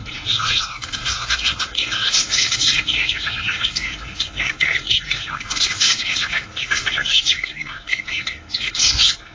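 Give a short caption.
Budgerigars chattering and warbling in a continuous stream of fast, overlapping chirps.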